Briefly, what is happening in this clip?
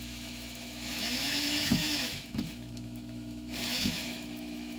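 Corded electric drill running at the towel-bar mounting plate. Its whine shifts in pitch with the trigger and grows louder and noisier in two stretches as it works into the wall, with sharp clicks along the way.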